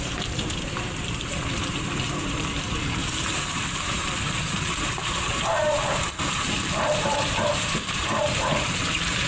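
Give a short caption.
Sliced garlic and onion sizzling in hot oil in a wok.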